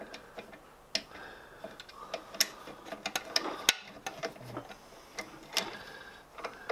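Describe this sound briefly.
Irregular small metallic clicks and taps of a screw being put back in and hand tools and parts handled at the lathe's motor mount.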